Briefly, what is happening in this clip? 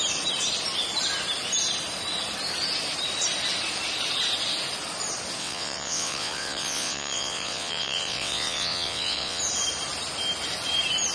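Outdoor ambience: birds giving short high chirps again and again over a steady high-pitched insect drone and a low background hiss.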